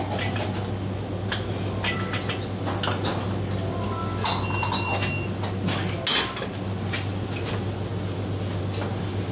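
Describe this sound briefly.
Light clicks and clinks of ceramic tableware as sushi is made and plated.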